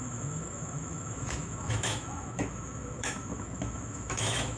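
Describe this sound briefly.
Light clicks and taps of paper and craft scissors being handled on a cutting mat.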